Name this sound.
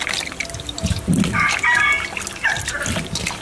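pouring liquid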